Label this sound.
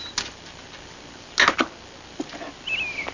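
knock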